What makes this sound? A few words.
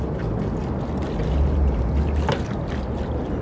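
wind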